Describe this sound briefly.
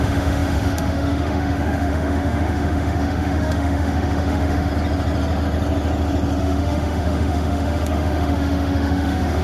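An engine running steadily at a constant speed, with an even low drone.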